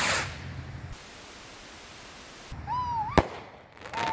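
Skymaster sky rocket launching with a short whoosh, then a single sharp bang about three and a half seconds in as it bursts, followed by a rapid crackle of popping stars near the end.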